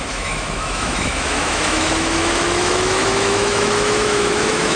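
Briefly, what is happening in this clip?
Norfolk Southern diesel locomotive passing close by.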